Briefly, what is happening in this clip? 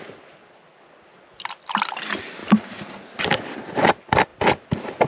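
Blackcurrant squash poured from a plastic bottle into a mug.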